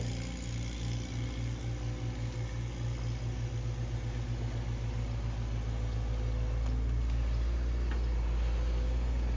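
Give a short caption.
Diesel engine of a Sumitomo SH long-reach excavator running steadily as it works.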